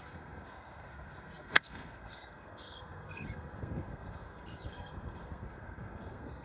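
Golf 8-iron striking the ball: one sharp, crisp click about one and a half seconds in. Small birds chirp repeatedly throughout.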